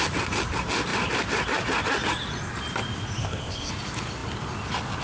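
A blade sawing back and forth in about a dozen quick strokes, about five a second, lasting about two seconds. A single sharp click follows about a second later.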